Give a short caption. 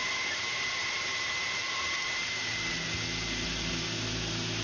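Shower running: a steady hiss of spraying water.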